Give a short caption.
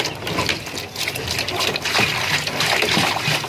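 Water pouring from a plastic jerry can into a shallow plastic trough, a steady splashing stream that grows a little louder as it goes on.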